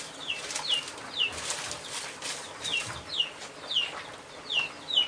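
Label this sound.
bird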